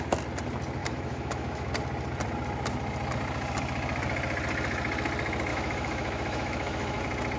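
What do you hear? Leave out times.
Used rice transplanter's engine running steadily, with frequent light clicks over the drone.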